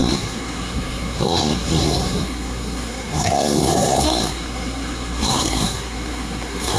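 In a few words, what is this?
snoring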